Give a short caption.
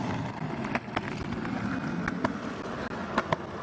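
Longboard wheels rolling on a concrete path.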